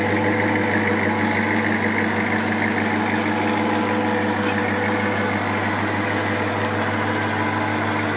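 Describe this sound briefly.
HSV VS Clubsport's V8 engine idling steadily.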